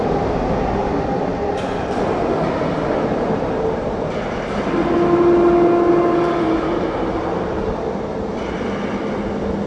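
Heavy factory machinery running with a steady rumble and clatter, with a humming tone rising out of it for a couple of seconds around the middle.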